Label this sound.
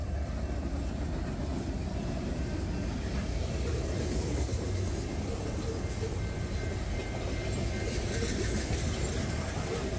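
train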